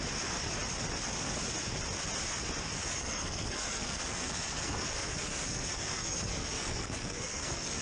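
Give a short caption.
Steady wind noise buffeting the microphone of a GoPro Hero Session stuck to the outside of a car travelling at speed, mixed with the car's road rush.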